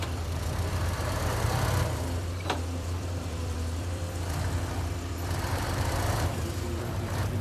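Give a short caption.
Heavy diesel engine of a truck or backhoe running steadily at low revs.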